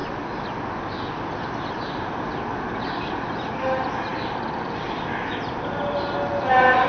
Holon, Israel - From the Window at Jessy Cohen Holon
Just another day at Jessy Cohen, Holon, Israel